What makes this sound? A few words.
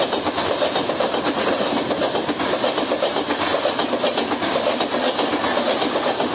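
train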